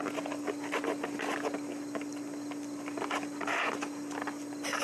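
A dog's paws and claws tapping and scuffling on hard ground as it plays, with a brief louder scuffle a little before four seconds in. A steady hum runs underneath.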